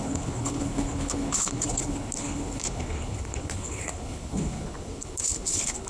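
A cat eating from a plate: irregular, faint crunches and clicks of dry kibble being chewed, a few louder ones near the middle and towards the end.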